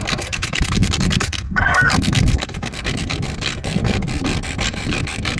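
Wind rumbling and crackling on the microphone, with a short high-pitched squeal about one and a half seconds in.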